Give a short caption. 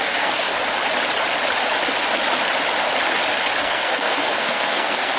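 Alpine mountain creek rushing steadily.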